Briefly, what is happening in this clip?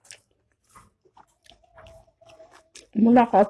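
Close-miked eating: a person chewing and working rice by hand.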